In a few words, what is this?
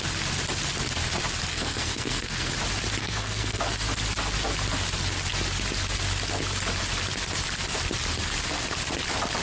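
rain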